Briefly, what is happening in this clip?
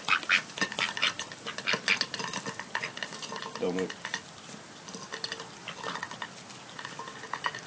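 Ducks feeding from plates of tomatoes and spaghetti, their bills dabbling and slurping through the wet food with rapid clicking and tapping against the plates.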